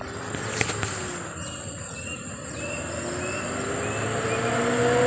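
Suzuki Mega Carry pickup fitted with a 'wolf' whistle exhaust, approaching: a faint howling tone that slowly rises in pitch and grows louder. There is a sharp click about half a second in.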